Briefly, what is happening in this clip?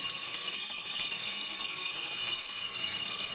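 Electric core drill with a 65 mm core bit cutting into a wall, started without a pilot drill: a steady motor whine that sags in pitch as the bit bites.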